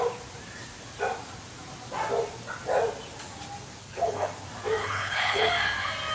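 A dog barking in short, repeated barks, roughly one a second, with a busier run of calls in the last couple of seconds.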